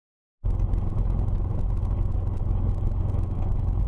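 Silent for the first half second, then a steady, loud rumble of a car's engine and tyres on the road, heard from inside the moving car through a dashcam microphone.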